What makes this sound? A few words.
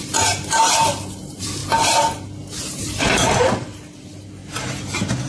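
sizzling oil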